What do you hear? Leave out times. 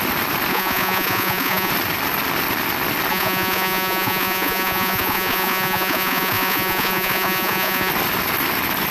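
Heavy rain falling steadily, an even hiss with no thunder claps.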